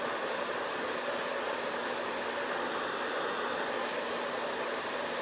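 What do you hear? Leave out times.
Handheld hair dryer running steadily: an even rush of blown air over a steady low motor hum, aimed at leather adhesive to dry it to tackiness.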